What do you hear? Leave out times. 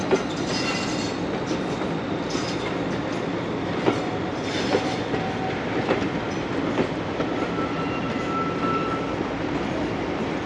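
Passenger coaches rolling slowly past over rail joints and pointwork, wheels clicking with a brief thin squeal now and then.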